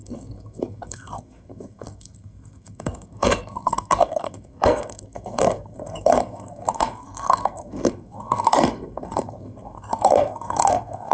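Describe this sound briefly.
Close-up crunching and chewing of white Turkestan chalk coated in wet Ural clay paste: sharp crunches of bites and chewing.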